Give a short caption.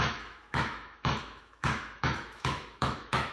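Basketball dribbled hard on a concrete garage floor, each bounce a sharp slap with a short echo off the bare walls.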